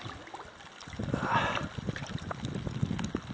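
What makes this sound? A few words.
paddle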